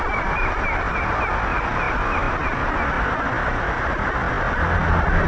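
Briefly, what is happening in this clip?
Osprey alarm calls.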